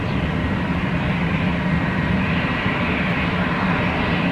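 Small twin-engine business jet taxiing, its rear-mounted turbofans running at a steady low power, a broad even hum with a faint high whine on top.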